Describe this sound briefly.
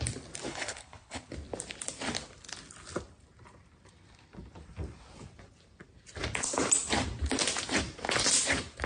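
Glossy slime mixed with clay being kneaded and squeezed by hand, giving dense crackling and popping clicks. The clicks come in bouts with short pauses.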